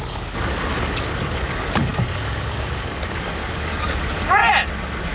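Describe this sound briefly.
A military vehicle's engine droning steadily with road rumble, with a few knocks.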